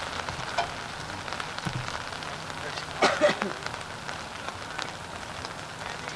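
Light rain falling on the fabric of a pop-up canopy overhead: a steady faint hiss with scattered small drop ticks. A short distant shout comes about three seconds in.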